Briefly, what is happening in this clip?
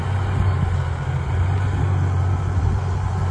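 New Holland T7 tractor engine running steadily under load as it pulls a multi-furrow reversible plough through heavy ground.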